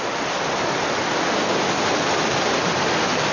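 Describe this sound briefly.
Rushing, surf-like sound of waves washing.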